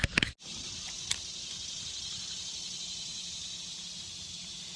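A few sharp clicks and knocks in the first half second stop abruptly. A steady high hiss of outdoor background sound follows.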